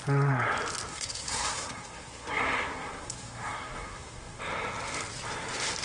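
Footsteps crunching through dry pine needles, leaves and twigs, the steps about a second apart, after a brief voice sound at the start.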